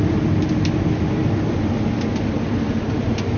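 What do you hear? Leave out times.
John Deere S780 combine running steadily under load while cutting soybeans, heard from inside its cab as a constant drone of engine and threshing machinery with a steady low hum.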